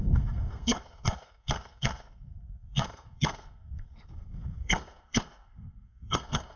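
CZ 75 SP-01 pistol firing five quick pairs of shots, the two shots of each pair a fifth to half a second apart, with about a second between pairs.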